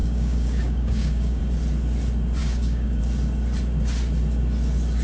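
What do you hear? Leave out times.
Hands kneading sourdough dough on a floured wooden counter: soft, irregular brushing and pressing strokes, over a steady low hum.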